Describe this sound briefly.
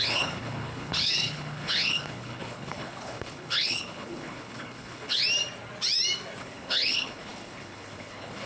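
Spanish timbrado canaries calling from their covered cages.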